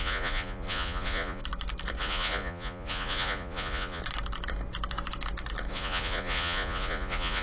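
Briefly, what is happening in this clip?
Continuous typing on a Tofu 60 sixty-percent mechanical keyboard fitted with Tai-Hao keycaps: a fast, dense patter of keystroke clacks.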